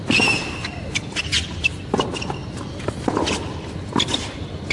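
Tennis rally on a hard court: sharp pops of racket strings hitting the ball and the ball bouncing, with short high sneaker squeaks on the court surface. The loudest hit comes a little past three seconds in.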